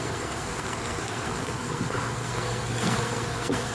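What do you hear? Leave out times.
Honeybees buzzing around an opened hive.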